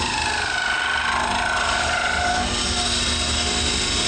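Small benchtop wood lathe running while a hand chisel cuts into a spinning acrylic blank, the cut giving a shrill, wavering squeal over the steady machine noise.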